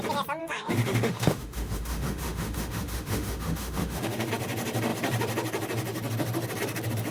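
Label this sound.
hand saw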